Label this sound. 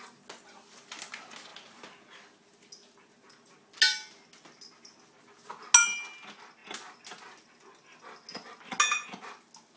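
food bowl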